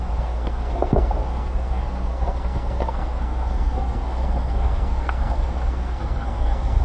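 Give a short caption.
Vehicle driving slowly over a rocky dirt track: a steady low rumble with scattered clicks and knocks as it rolls over stones.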